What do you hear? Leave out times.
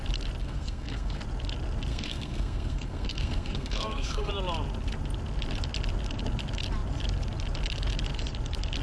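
Vehicle driving on a wet road in the rain: a steady low engine and road rumble, with rain and spray crackling against the vehicle throughout.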